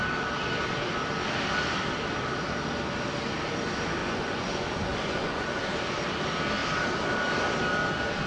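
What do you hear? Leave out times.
Jet engines of taxiing airliners, among them a Frontier Airbus A321neo's Pratt & Whitney geared turbofans, running at taxi power: a steady rumble and whine with a few held tones, swelling slightly now and then.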